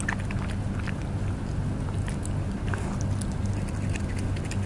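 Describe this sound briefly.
A wild canid eating soft cooked pasta off pavement: intermittent wet chewing and small clicking bites, over a steady low hum.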